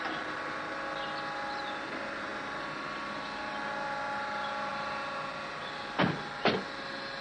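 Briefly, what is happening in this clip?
Electric driveway gate closing: a steady motor hum.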